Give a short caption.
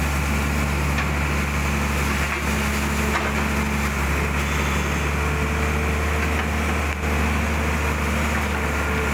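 Mitsubishi hydraulic excavator's diesel engine running steadily while the machine digs mud, heard from the cab, with a few brief knocks.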